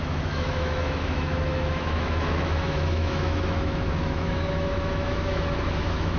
Fisherboats leaving the lock at Ostende harbour, vhf radio comms, engine noises etc. The hissing noise in the background is from a neighbouring dry dock where they were sandblasting another boat. Could well have done without that but you only get so many chances... Recorded with a bare Zoom H4n lying on a bollard.
Ostend, Belgium